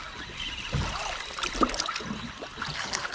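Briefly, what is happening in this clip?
Spinning reel cranked to bring in a hooked fish, with several dull low knocks of handling and a faint trickle of water.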